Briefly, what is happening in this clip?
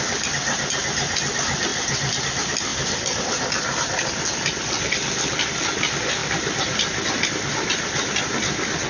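Belt-driven oil expeller (screw press) running steadily, a constant mechanical rattle with a dense fine crackle and hiss as the cake is pressed out.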